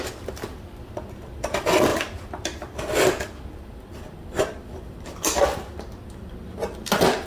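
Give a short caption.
Cardboard kit box being handled and opened, its tape being pulled free: irregular scrapes, rustles and sharp clicks, about eight in all.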